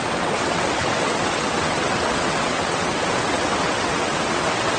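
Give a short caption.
Waterfall cascading over rocks into a pool: a steady, unbroken rush of falling water.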